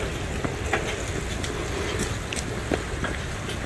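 Steady low wind and rolling noise from a bicycle moving along a paved trail, with a few faint clicks.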